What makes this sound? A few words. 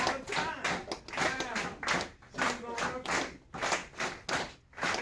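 clapping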